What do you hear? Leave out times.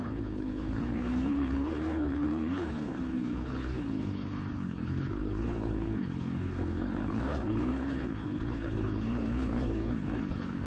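Dirt bike engine being ridden hard, its pitch repeatedly climbing and dropping with throttle and gear changes, with clattering noise over it.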